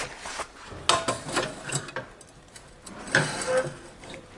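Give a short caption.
Metal clanks and knocks as an aluminium casting mould is handled and pressed against the nozzle of a heated casting machine, several separate knocks with handling noise between them.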